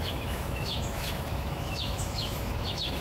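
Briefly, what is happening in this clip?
Small birds chirping outdoors: many short, high chirps scattered throughout, over a faint low rumble.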